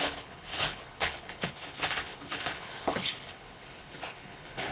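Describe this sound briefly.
Kitchen scissors snipping a bunch of wild chives (dallae).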